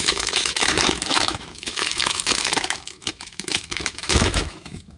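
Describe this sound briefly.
Foil wrapper of a Magic: The Gathering Theros Beyond Death booster pack being torn open and crinkled by hand. A few light rustles come first.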